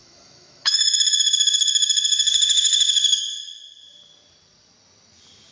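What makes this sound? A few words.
woodpecker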